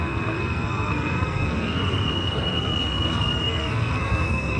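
New York subway F train entering an underground station: a steady rumble under a high wheel squeal, whose pitch steps up about two seconds in and drops back a little before the end.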